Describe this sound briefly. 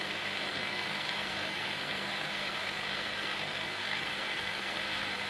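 Steady mechanical hum with a hiss, from running aquarium equipment such as a filter or air pump.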